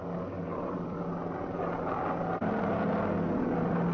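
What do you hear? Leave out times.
Propeller fighter planes' piston engines drone steadily on an old film soundtrack.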